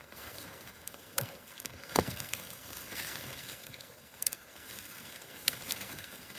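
Rustling in forest undergrowth with four sharp cracks, the loudest about two seconds in.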